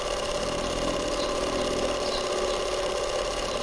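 Small electric motor of a miniature water pump running steadily: a constant hum with a few unchanging tones.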